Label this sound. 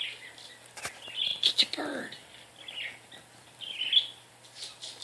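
budgerigar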